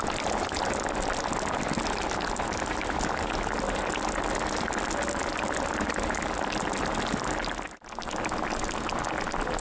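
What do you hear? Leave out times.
Tomato juice gushing from a jar onto mackerel and vegetables in a metal roasting pan, a continuous pouring of liquid.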